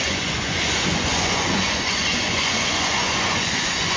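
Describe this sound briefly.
Freight cars rolling slowly past on the rails, their steel wheels squealing in several steady high tones over the rolling clatter of the wheels.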